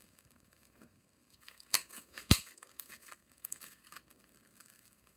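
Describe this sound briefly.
Fingers pressing into and pulling glossy glitter slime out of its tub.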